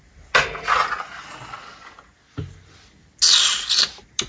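A few light knocks and small clicks with a brief rustle, from small things being handled and moved about on a desk.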